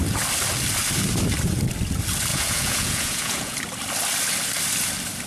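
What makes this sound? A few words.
water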